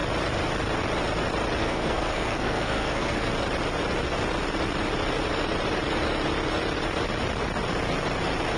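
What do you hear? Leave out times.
9 hp go-kart engine running hard, heard from on board the kart, its pitch rising and falling again and again as the kart accelerates out of corners and lifts into them, over a loud steady rush.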